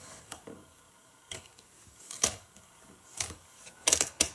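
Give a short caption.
Plastic parts of a Hot Wheels toy playset and a die-cast toy car clicking and clattering as they are handled.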